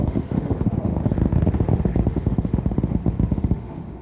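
A fireworks barrage firing in rapid succession, a dense stream of pops and crackles that cuts off shortly before the end.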